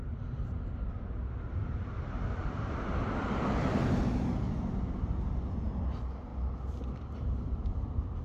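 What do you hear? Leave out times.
A vehicle driving past close by.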